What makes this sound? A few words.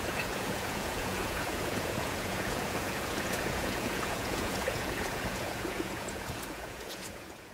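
outdoor ambience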